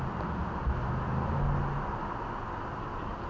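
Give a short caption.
A motor vehicle going by.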